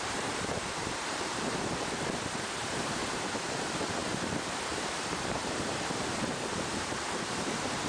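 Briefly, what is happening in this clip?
Silty glacial meltwater torrent rushing and churning over rocks just below the Oberaar Glacier's snout, at the source of the Aare: a steady, loud rush of water that does not let up.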